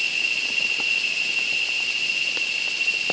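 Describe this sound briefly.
Insects droning in a steady, high-pitched chorus, with faint scattered ticks.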